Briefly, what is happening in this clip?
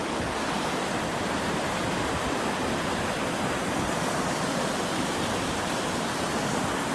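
Steady rushing noise with no distinct events.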